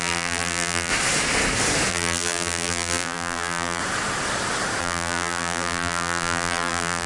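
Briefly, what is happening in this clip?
Hurricane-force wind and heavy rain: a loud, steady rushing noise with gusts buffeting the microphone.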